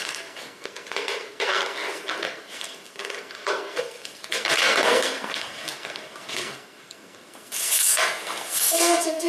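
Long latex modelling balloons being handled and twisted, giving irregular rubbing and scraping bursts, the loudest about halfway through and again near the end.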